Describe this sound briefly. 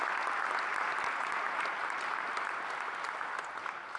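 Audience applauding, many hands clapping together.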